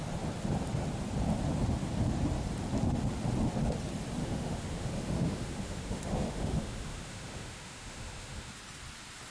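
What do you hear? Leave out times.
A long roll of thunder over faint, steady rain.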